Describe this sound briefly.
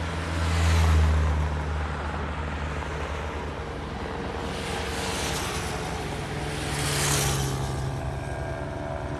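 Race convoy vehicles passing close by one after another over a steady low engine rumble.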